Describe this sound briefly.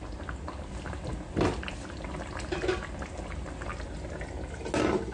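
Goat meat curry bubbling in a pot in its own juices.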